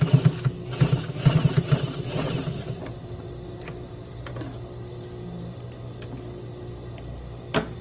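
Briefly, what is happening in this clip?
Domestic sewing machine with a size 11 needle stitching through several layers of thick neoprene, running in two spells of short bursts with its motor humming between them; the stitches form without skipping.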